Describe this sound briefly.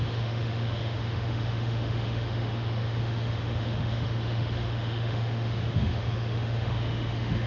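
Steady background drone: a low hum under an even hiss of noise.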